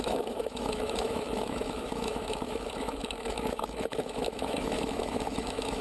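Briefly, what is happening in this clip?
Mountain bike ride heard through an on-board action camera: a steady rolling rumble from the tyres on the dirt trail, with frequent clicks and rattles as the bike goes over bumps.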